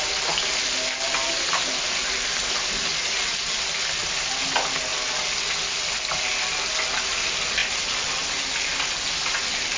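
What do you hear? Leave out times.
Small whole fish deep-frying in hot oil in a wok: a steady sizzle, with a few sharp pops of spitting oil.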